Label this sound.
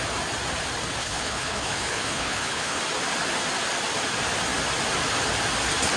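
rain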